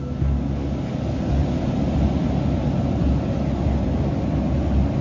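Water rushing and churning in a ship-model test tank: a steady noisy wash with a low rumble beneath it.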